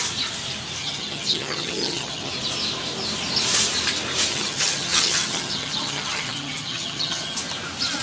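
Outdoor background of faint birds and chickens calling at a distance over a steady low hiss.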